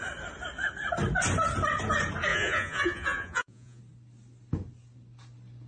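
People laughing, chuckling and snickering, which cuts off abruptly about three and a half seconds in. After that comes a faint steady low hum, with a single sharp knock about a second later.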